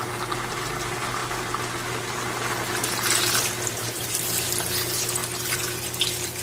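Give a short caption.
Water pouring from a container into a wok of sardines and vegetables, splashing onto the food and filling the pan.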